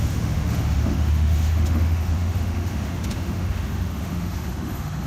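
Diesel-hauled passenger train rolling by and pulling away: a steady low rumble from the locomotives and wheels, loudest about one and a half seconds in, then slowly easing off.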